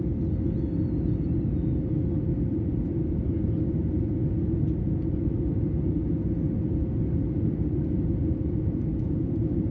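Boeing 737 MAX 8 cabin noise in flight: the steady drone of its CFM LEAP-1B turbofans and rushing air heard from a window seat, a deep even rumble with a faint steady hum above it, as the jet climbs through cloud.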